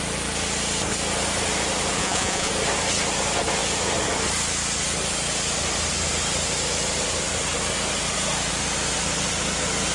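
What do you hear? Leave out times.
Pressure washer running, its motor humming steadily under the hiss of the water jet hitting a car wheel and tyre.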